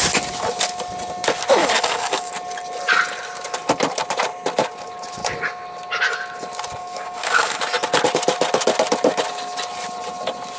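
Handling noise as a rubber seal is worked onto the edge of a skid steer door's glass pane in its cardboard box: scattered rustles, clicks and light knocks, busiest near the end, over a faint steady whine.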